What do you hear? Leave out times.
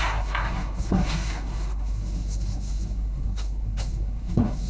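Hands rolling thin pastry dough around a long wooden rolling pin on a floured board: repeated soft swishes of rubbing and scraping, with several light knocks of the pin against the board.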